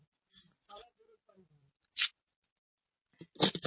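Hand food-preparation noises: a few short, crisp scrapes and rustles a second or so apart, then a louder burst of splashing and rubbing near the end as hands work in a small steel bowl of water.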